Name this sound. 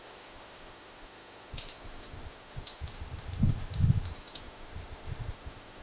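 computer keyboard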